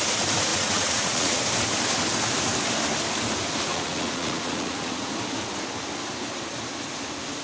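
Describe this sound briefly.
Heavy flow of water rushing out of the discharge pipe of an electric-motor-driven FRP vertical axial flow pump and splashing into a concrete channel.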